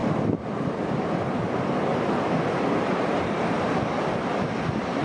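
Steady rushing of sea surf with wind noise on the microphone.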